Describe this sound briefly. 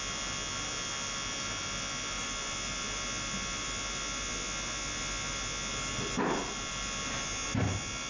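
Steady electrical hum with many high fixed-pitch whining tones from a running flow-through ultrasonic water system. A few dull knocks, about four in all, come as the ultrasonic tester's sensor probe is handled against the aluminium box.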